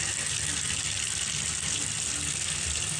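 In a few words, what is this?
running water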